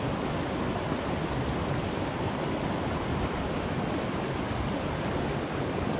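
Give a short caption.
Small rocky mountain brook running over boulders and cobbles, with water pouring through a riffle close by: a steady, even rush of water.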